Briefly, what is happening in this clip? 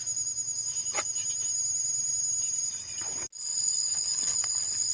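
Insects calling steadily in two high pitches.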